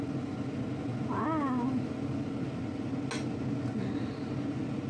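A metal ladle serving soup into a ceramic bowl, with one sharp clink of ladle on bowl about three seconds in. About a second in there is a short wavering meow-like call, over a steady low hum.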